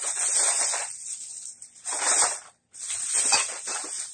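Thin plastic shopping bag rustling and crinkling as it is handled and rummaged through, in three spells of a second or so each.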